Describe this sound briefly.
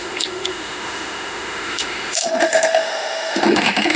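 A spatula stirring matcha paste in a ceramic bowl with a few light taps.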